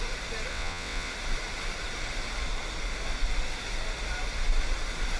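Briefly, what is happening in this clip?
White water surging and rushing around rocks, a steady churning rush that swells and eases in waves.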